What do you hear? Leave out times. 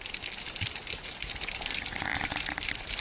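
Underwater sound picked up by a diver's camera.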